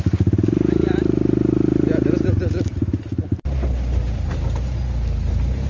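A small engine, likely a motorcycle, running close by with a fast, even firing beat. After a sudden cut about halfway through, a steady low engine drone is heard from inside the cab of the Isuzu Elf microbus as it drives a wet, rutted road.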